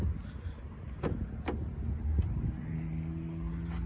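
The rear door of an Audi S1 being unlatched and swung open: two sharp clicks about half a second apart, over a low rumble on the microphone. A steady low hum starts near the end.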